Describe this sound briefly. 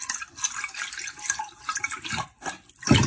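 Water sloshing and splashing in a stainless steel pot as a wire whisk stirs in red jelly powder, with irregular dull knocks against the pot.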